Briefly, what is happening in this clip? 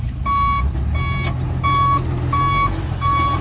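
Diesel dump truck engines running.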